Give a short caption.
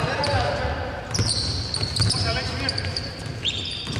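Live basketball game sounds on a hardwood court: the ball dribbling repeatedly, short high sneaker squeaks, and players calling out to each other.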